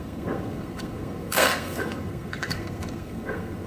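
A wooden match struck on a matchbox, one sharp scrape about one and a half seconds in with a brief hiss as it flares. A few fainter clicks come before and after it.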